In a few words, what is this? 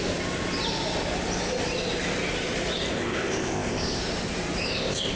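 bird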